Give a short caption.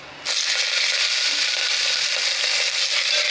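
A spoon stirs and clinks against a metal pot of spices tempering in hot oil.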